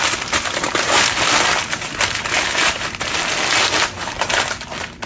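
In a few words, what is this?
wrapper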